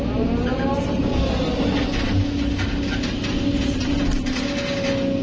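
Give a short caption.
Kobelco SK200 hydraulic excavator's diesel engine running under load, heard from inside the cab, with the hydraulic pump's whine rising and falling as the boom and bucket swing back from the truck.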